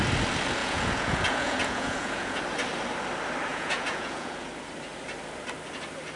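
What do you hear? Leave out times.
Small Mahindra pickup truck driving past close by.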